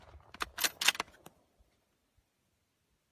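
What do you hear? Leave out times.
A single shot from a Savage Axis II bolt-action rifle, with a short echoing tail.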